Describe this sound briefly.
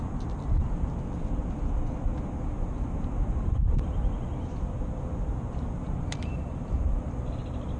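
Low rumbling wind on the microphone with a couple of sharp knocks.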